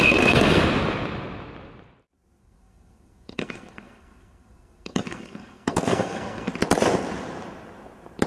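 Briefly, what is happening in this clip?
Fireworks from a Brothers Grand Slam Cat 3 display kit firing.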